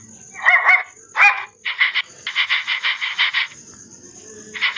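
Small dog barking: three short, high yelps in the first second and a half. These are followed by a fast, even pulsing at about ten beats a second, which stops for about a second and starts again near the end.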